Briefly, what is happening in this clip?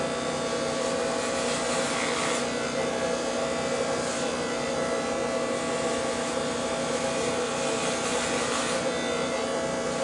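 Corded electric hair clippers buzzing steadily as they are run through short hair, with a brief rasp now and then as the blades bite into the hair.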